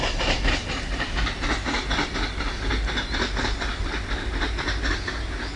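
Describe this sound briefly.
Caledonian Sleeper train hauled by a Class 66 diesel and a Class 73 locomotive, moving off into the distance.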